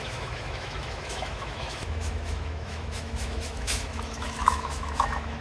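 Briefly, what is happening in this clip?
Water trickling and running.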